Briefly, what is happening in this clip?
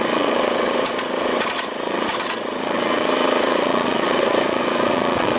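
Small engine on a well-abandonment rig running steadily to drive its hydraulic puller, its note dipping and shifting a few times as the rig pulls the monitor well casing up out of cement grout.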